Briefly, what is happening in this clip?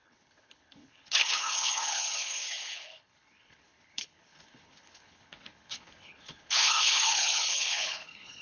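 Electric impact wrench with a 3/4-inch socket run in bursts on the axle-shaft flange nuts of a deuce-and-a-half truck's rear hub, loosening them.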